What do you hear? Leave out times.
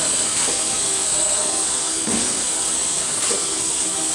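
Robotic car-body assembly line running: a loud, steady hiss with a faint machine hum underneath and a few scattered clicks and clanks.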